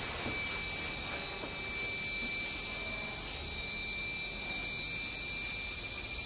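Steady high-pitched insect drone from the surrounding trees, several thin tones held at once without a break; no instrument is playing yet.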